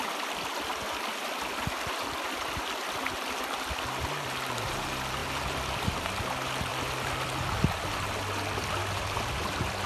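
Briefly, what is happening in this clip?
Shallow stream running over rocks: a steady rush of water.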